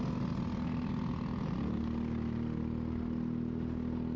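Racing kart engine running at a steady pitch, with wind and track noise; the note settles into a steadier, cleaner drone about two seconds in.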